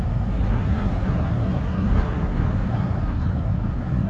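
City street ambience: a steady low rumble of passing road traffic, with voices in the background.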